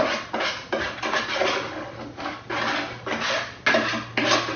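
Kitchen utensil scraping batter out of a mixing bowl in repeated short strokes, about two to three a second, with a faint steady hum beneath.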